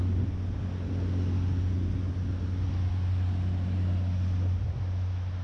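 Motorboat engine running steadily as a constant low drone, with wind noise on the microphone.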